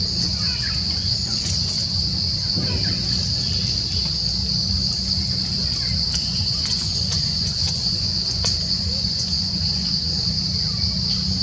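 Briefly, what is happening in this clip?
Steady, high-pitched drone of forest insects, with scattered short bird chirps over a low steady rumble.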